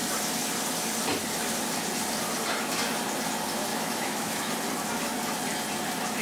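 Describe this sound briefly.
Food sizzling in skillets on a gas range, a steady hiss.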